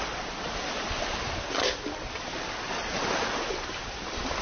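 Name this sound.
surf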